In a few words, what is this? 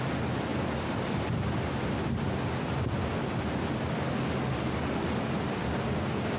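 waterfall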